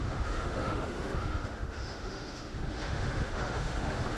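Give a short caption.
Mountain bike descending a dirt and gravel bike-park trail at speed: wind buffeting the mounted camera's microphone over the tyres rumbling on the ground, with frequent small rattles from the bike.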